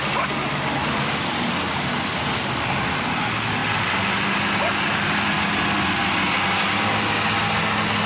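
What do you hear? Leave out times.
Engines of several vintage tractors running as they drive slowly past one after another.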